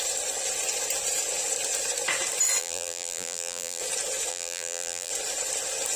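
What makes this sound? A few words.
frying food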